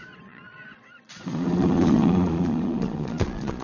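Diaphone foghorn sounding one loud, low blast that starts about one and a half seconds in, after a brief quiet with faint high chirping calls. Near the end a run of sharp cracks and knocks sets in.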